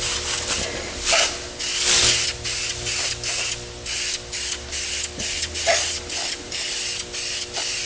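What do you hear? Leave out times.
Preval sprayer spraying silver wheel paint in many short hissing bursts, one quick pass after another, a few a little louder than the rest.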